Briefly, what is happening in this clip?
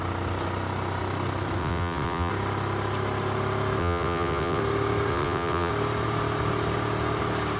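An engine running steadily.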